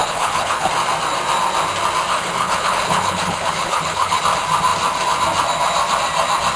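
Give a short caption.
Bachmann model Mikado steam locomotive and its train running on model railway track: a steady mechanical whir and rattle of motor, gears and wheels on the rails.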